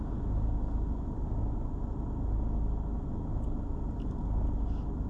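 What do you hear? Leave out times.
Steady low rumble inside the cabin of a stationary car with its engine idling.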